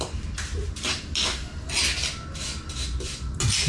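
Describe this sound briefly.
Scraping and tapping of a small makeshift metal scraper in a plastic basin of sand-cement mortar: a run of short scrapes and clicks.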